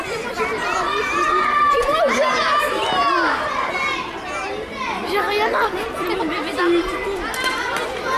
Hautepierre, Strasbourg, France - EcoleGaletHautepierre
à la sortie des cours . c'est le week-end !